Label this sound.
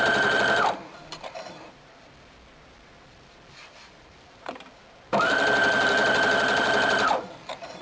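sewing machine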